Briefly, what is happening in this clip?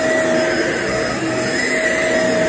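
Shark upright vacuum cleaner running steadily while it is pushed over carpet, its motor holding one steady whine.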